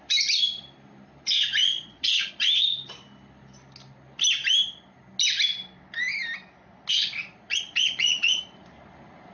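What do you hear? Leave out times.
Caged pet parrot calling.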